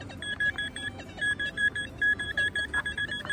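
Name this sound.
metal detector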